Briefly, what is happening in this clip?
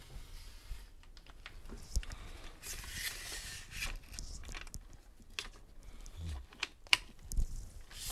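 Handling noise close to the microphone: scattered clicks and taps, a few short rustling brushes and soft low thumps.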